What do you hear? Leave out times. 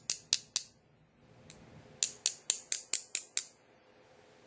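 Paintbrush tapped against the edge of a clear acrylic stamping block to spatter ink droplets.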